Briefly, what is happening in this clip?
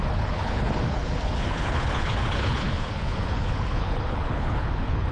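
Toyota RAV4 driving along, a steady haze of tyre and road noise with low wind rumble on the microphone.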